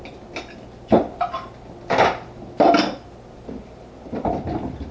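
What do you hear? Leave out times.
Kitchen things being handled.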